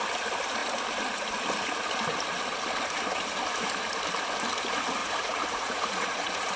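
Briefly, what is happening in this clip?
Shallow rocky brook babbling over stones and a small cascade: a steady rush of running water.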